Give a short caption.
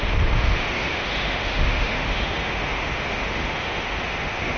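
Steady forest-background hiss from an outdoor nest camera.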